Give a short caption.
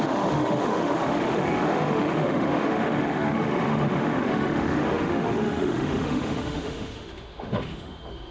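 Pilatus Railway Bhe 1/2 electric rack railcar running on the Locher rack, heard from inside the cab: a steady, loud running noise of drive and cog gearing on the rack.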